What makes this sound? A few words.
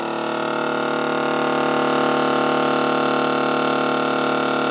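vacuum sealer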